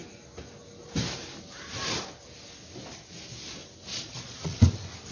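Scattered rustles and light knocks of packaging being handled: paper, plastic bag and cardboard. There is one louder thump near the end.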